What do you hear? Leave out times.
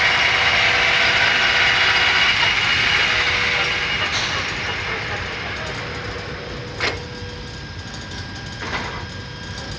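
Metal lathe's headstock gearbox and spindle running with 712 rpm selected: a steady mechanical whine made of several tones.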